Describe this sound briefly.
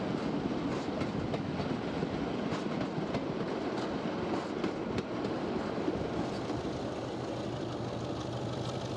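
BR Class 33 diesel locomotive under way, its Sulzer eight-cylinder diesel engine running with the wheels clattering over the rails.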